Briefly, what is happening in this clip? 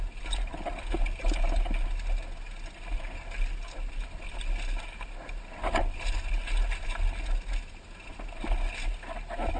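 Downhill mountain bike riding over a rocky dirt trail: a steady wind rumble on the helmet camera's microphone, with tyres on dirt and rock and frequent sharp knocks and clatters as the bike hits rocks.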